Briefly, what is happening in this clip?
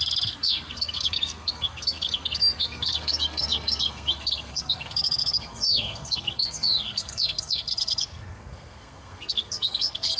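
European goldfinches singing: long runs of rapid, twittering notes, broken by two short pauses.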